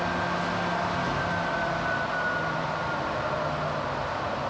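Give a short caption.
Three-phase induction motor running with a steady hum and a fan whine.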